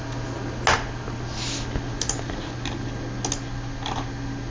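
Typing on a computer keyboard: one sharp key press about a second in, then scattered lighter key clicks, over a faint steady hum.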